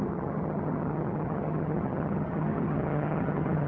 Sound effects > Vehicles
A large jet plane flies past from right to left 1
A large jet aircraft is performing an approach maneuver, recorded using a ZOOM F8N Pro recorder and a RODE NT-SF1 microphone. The recorded signal has been converted to stereo.
jet, takeoff, noise, airplane, landing, engines, maneuver, airport, flight